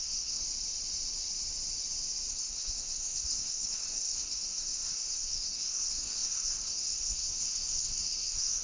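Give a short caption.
Summer cicada chorus, a steady high-pitched drone that never lets up. Faint short bird calls come through now and then.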